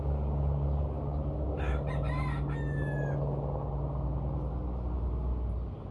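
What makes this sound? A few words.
boat engine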